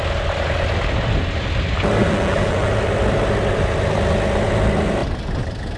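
Four-wheel-drive vehicle's engine running with tyre noise on a gravel track, a steady low rumble. The sound changes abruptly about one and a half seconds in and again about four and a half seconds in, where the footage is cut.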